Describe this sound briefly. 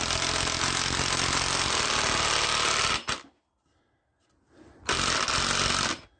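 Makita 18 V cordless impact driver driving a screw into timber through a socket adapter.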